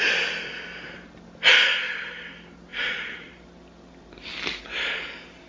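A man crying, sobbing in ragged breaths about one every second or so, five in all, the loudest about one and a half seconds in.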